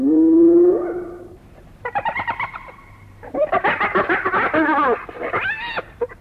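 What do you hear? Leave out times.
Spotted hyena whooping.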